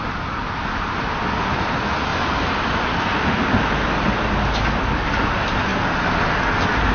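City street traffic going by, a steady rush of engine and tyre noise that grows gradually louder through the stretch as vehicles approach.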